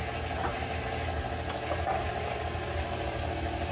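KitchenAid Classic Plus stand mixer's motor running steadily with a wire whisk beating cake batter in a steel bowl, with one sharp knock about two seconds in.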